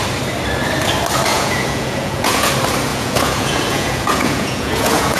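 Badminton racquets striking a shuttlecock in a doubles rally: about five sharp smacks, roughly one a second, over a steady low hum.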